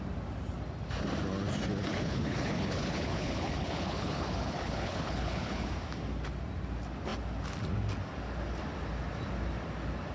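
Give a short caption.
Wind on the microphone and the sea washing against the rocks and concrete breakwater blocks of a jetty, with a steady low rumble underneath.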